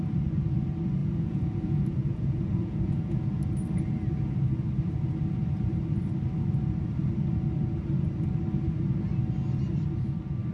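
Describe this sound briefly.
Steady cabin noise of a Boeing 777-300ER descending: a low rumble of airflow and GE90 engines.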